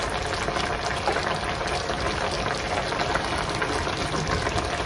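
Thick cream sauce with codfish simmering in a pan, a steady faint bubbling with many small pops.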